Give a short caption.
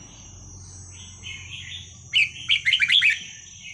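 Red-whiskered bulbul singing: runs of warbled, chattering phrases, broken by a few louder, sharper bursts of calls.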